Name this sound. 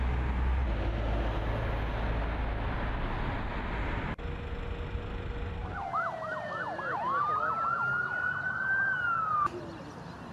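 siren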